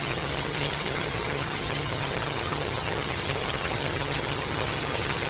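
Thick dark beef curry gravy simmering in a wok, a steady sizzling bubble with faint scattered pops.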